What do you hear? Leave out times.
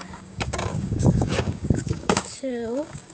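Plastic water bottle being flipped and landing with several sharp knocks on a wooden porch step, among children's brief, unclear voices.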